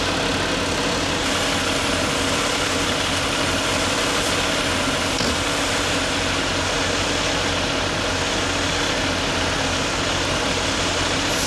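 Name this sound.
siren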